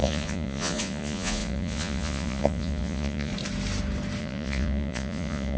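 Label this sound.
kitten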